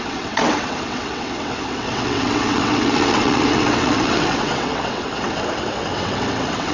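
Volvo Valp (Laplander) off-road truck's engine running steadily, growing louder for a couple of seconds near the middle as it works on the rocks. A sharp bang about half a second in, when the cab door slams shut.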